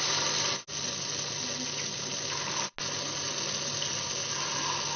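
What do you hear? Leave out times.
Spoonfuls of tofu filling deep-frying in a pan of hot oil.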